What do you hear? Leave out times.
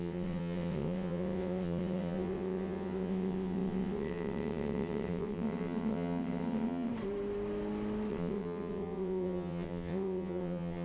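Renault Clio Cup race car's engine running hard, heard from inside the cabin.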